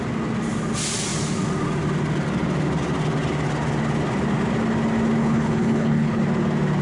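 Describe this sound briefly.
CC 206 diesel-electric locomotive hauling a passenger train, its low engine drone growing steadily louder as it approaches and comes alongside.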